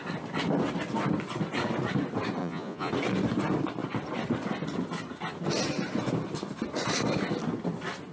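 A small dog panting and scuffling against fabric couch cushions as it rolls and squirms, with scattered rubbing and scrabbling noises; the sound fades out near the end.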